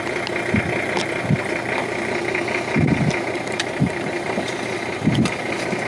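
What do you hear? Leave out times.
A vehicle engine idling steadily, with scattered clicks and knocks and a few brief, low voices.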